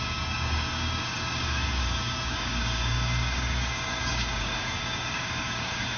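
Steady machine hum with several constant high tones over a low, wavering rumble, and a brief tick about two-thirds of the way through.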